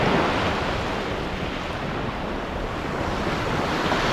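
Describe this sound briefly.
Small sea waves breaking and washing up a sandy beach, a continuous rushing surf that swells and builds.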